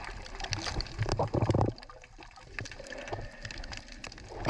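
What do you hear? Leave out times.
Water sloshing and gurgling around snorkelers at the surface, with irregular splashes and surges.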